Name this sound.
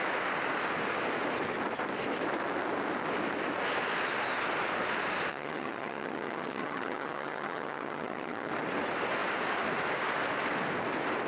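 skis on snow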